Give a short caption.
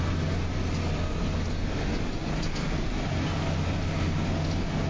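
Engine of a UAZ off-road vehicle running steadily under way on a dirt mountain track, heard from inside the cabin as a constant low drone.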